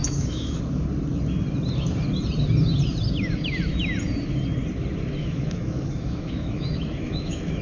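Several small birds chirping and calling, many short falling chirps scattered throughout, over a steady low outdoor rumble.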